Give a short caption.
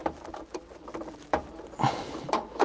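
Cordless DeWalt heat gun running with a steady whine while shrinking green-and-yellow earth sleeving.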